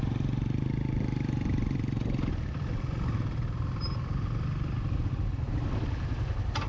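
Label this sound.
motorcycle engine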